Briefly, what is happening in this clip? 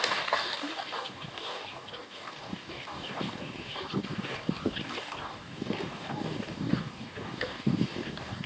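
Shallow lake water sloshing and splashing in irregular strokes as a Rottweiler wades through it.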